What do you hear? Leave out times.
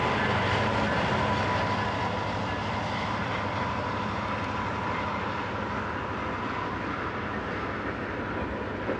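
Freight train cars (boxcars and tank cars) rolling past, their steel wheels making a steady rolling noise on the rails.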